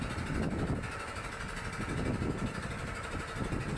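Boat engine running steadily under way, with gusty wind buffeting the microphone.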